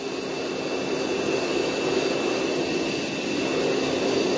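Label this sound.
air blower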